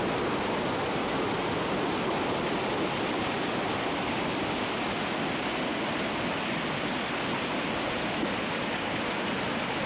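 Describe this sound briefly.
Forest stream at spring high flow, about 1.4 m³/s, pouring through a concrete V-notch weir: a loud, steady rush of churning white water.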